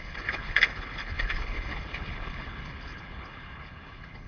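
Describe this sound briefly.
Wind buffeting the microphone and water rushing along the hull of a Farr 30 racing yacht under sail.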